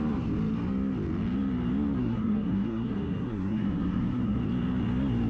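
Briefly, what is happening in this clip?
Dirt bike engine heard up close from an onboard camera, its revs rising and falling over and over under the rider's throttle across sand and up a steep hill climb.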